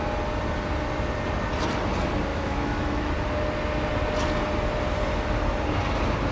Śródmieście, Gdańsk, Polska - Marina to be
Construction site of a new yacht pier.
Gdańsk, Poland, 22 May 2014, 21:25